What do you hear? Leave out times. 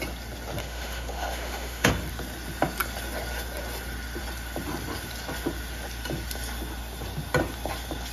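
Wooden spatula stirring and scraping thick masala in a small saucepan, with irregular clicks and scrapes against the pan's sides and bottom.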